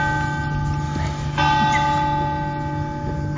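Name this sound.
church bell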